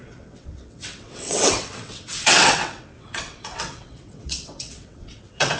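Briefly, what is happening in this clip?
Pots and pans handled at a kitchen stove: light clinks of a metal spoon against a small saucepan.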